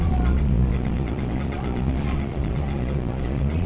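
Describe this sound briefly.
City bus running along the street, heard from inside the passenger cabin: a steady low engine and road rumble with scattered clicks and rattles.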